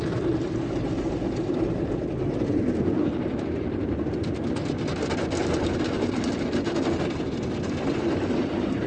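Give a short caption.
Sonny's tunnel car wash heard from inside the car: cloth brushes rubbing over the windows and body while water sprays onto the glass, a steady dense wash of noise.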